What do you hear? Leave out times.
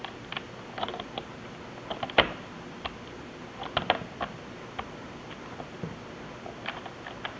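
Irregular small clicks and taps from hands handling a camera body, lens adapter and lens while turning the adapter's knurled metal thumbwheel and seating the lens, some in quick clusters, over a faint steady hiss.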